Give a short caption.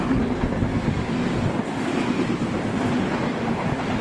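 Container freight train passing through a station.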